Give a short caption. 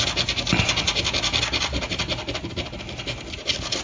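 A coin scratching the latex coating off a scratch-off lottery ticket: fast rasping back-and-forth strokes, broken by a few short pauses.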